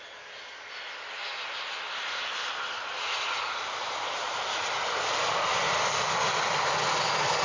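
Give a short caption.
Airbus A320 jet engines on landing, with the hiss of its wheels rolling through standing water on a wet runway.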